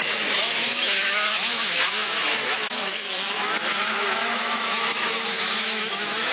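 Several 85 cc two-stroke motocross bikes racing past at high revs, their engine pitch rising and falling continuously as the riders work the throttle over the jumps.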